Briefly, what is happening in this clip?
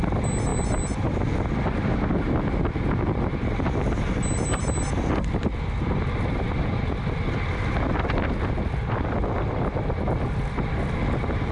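Steady wind rush buffeting the microphone of a camera riding along on a road bike at about 25 mph.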